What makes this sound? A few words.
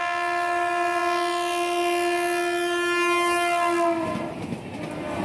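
passenger train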